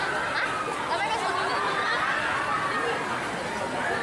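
Several people's voices talking and chattering.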